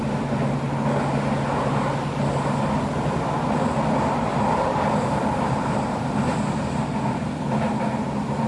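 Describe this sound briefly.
Toei Oedo Line linear-motor subway car heard from inside while running at steady speed: a constant rumble of wheels on rail with a steady low hum from the running gear.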